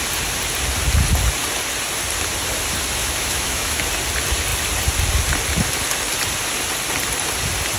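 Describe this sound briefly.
Steady rain falling, an even hiss of drops.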